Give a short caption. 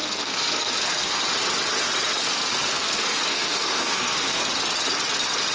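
A Bars Sledopyt motor dog (motorized snow tow) pulling away over snow.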